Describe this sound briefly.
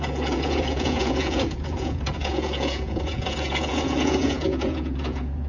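Compact tracked excavator's diesel engine running steadily with the hydraulics working the boom, arm and bucket, and scattered sharp clunks from the moving arm and bucket linkage.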